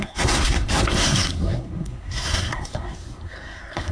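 Handling noise close to the microphone: a run of rustles, scrapes and sharp clicks as the camera is moved about.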